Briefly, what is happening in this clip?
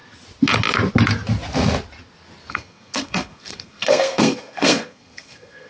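A Labrador retriever squirming and rubbing itself on a leather sofa and fleece blanket.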